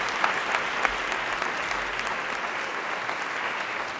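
Audience applauding steadily, with a few sharper claps standing out in the first second or so and the clapping easing off slightly toward the end.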